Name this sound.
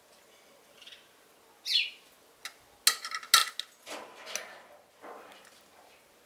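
spoon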